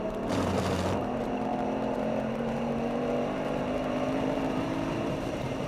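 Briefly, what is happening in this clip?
V8 sports car engine driven hard, heard from inside the cabin: its pitch climbs under acceleration and drops again through shifts and braking several times over.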